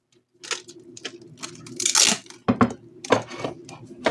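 Clear packing tape being pulled off its roll in several short tearing rips, the loudest about two seconds in.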